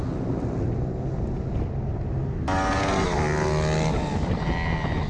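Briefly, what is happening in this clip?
Thundervolt NK-E electric pit bike ridden at speed, heard onboard: its electric motor and drivetrain whine, rising and falling in pitch as the bike accelerates and slows through corners, over a steady rush of wind and tyre noise.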